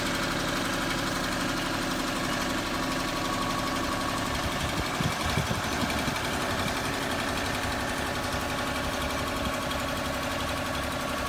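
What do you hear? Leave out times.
Engine of an articulating boom lift running steadily, its sound shifting several times as the boom is worked and the basket is raised.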